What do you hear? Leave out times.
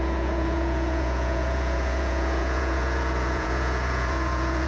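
A vehicle running steadily: a constant low engine drone with a steady higher hum and road noise, unchanging throughout.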